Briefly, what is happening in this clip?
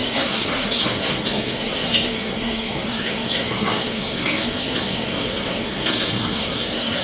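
Water from a water ionizer's spout running in a thin stream into a plastic container, a steady trickle with small drip ticks.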